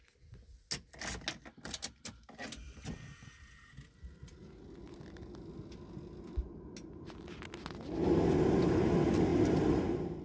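Clicks, knocks and rattles as a Saab 9000 dashboard computer display unit is handled and plugged into its connector in the dash. About eight seconds in, a loud steady noise starts, runs for about two seconds and stops suddenly.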